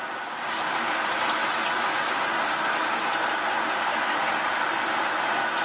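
A steady rushing hiss, with two light knocks just after the start.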